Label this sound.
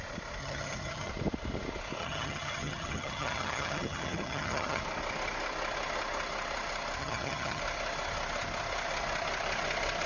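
truck engine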